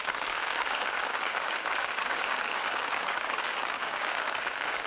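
Studio audience applauding, a dense, steady clapping.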